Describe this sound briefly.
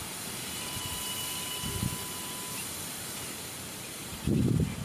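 Handheld colour smoke cracker hissing steadily as it burns and pours out smoke.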